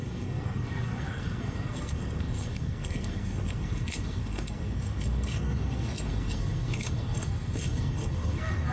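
Scattered sharp clicks and snaps from hands working in soil and roots while digging up purple yam, over a steady low rumble; a chicken calls faintly early on and a rooster crows near the end.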